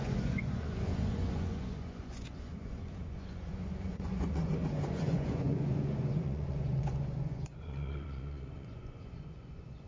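Low engine-like rumble of a motor vehicle running close by, easing off and swelling again, with a few sharp clicks.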